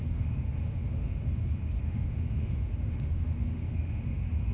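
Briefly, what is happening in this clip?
Steady low rumble of a passenger train running, heard from inside the cabin, with a faint high whine above it.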